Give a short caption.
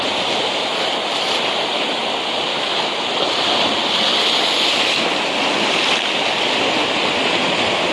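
Sea surf washing over and around the rocks of a rocky shoreline.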